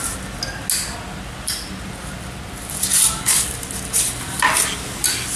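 A few sharp metal clicks and taps of an Allen key against a bolt and bracket on an electric scooter's front fork, with light rustling in between.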